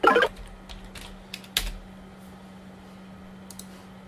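Typing on a computer keyboard: a quick run of keystrokes ending in a louder key press about one and a half seconds in, entering a search. A single click follows about three and a half seconds in, over a faint steady hum.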